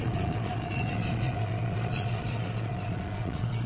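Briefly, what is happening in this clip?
A 40 hp John Deere tractor's three-cylinder diesel engine runs steadily under load as it pulls a potato planter, with fine rapid clicking from the planter's chain-driven mechanism.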